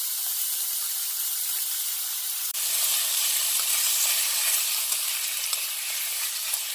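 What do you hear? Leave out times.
Sliced Korean zucchini sizzling in hot oil in a nonstick wok, stirred with a wooden spatula that scrapes and taps the pan.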